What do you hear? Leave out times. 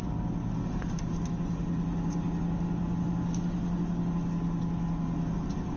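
Bus engine and road noise heard from inside the passenger cabin while driving.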